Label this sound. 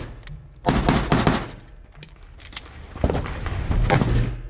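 pistol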